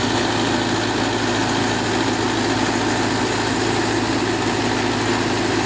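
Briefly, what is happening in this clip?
Mahindra tractor's diesel engine running steadily at a constant speed.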